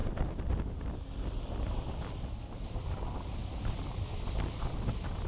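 Wind buffeting the microphone in gusts on the open deck of a pleasure boat under way.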